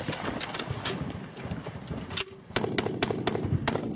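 Small-arms gunfire in a firefight. There are scattered shots for the first couple of seconds, then a short lull. From about three seconds in comes a steady string of shots, about four or five a second, like automatic machine-gun fire.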